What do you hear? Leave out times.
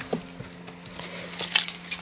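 Mercedes-AMG G65's twin-turbo V12 idling after a cold start, a low steady hum, with scattered light clicks and knocks over it.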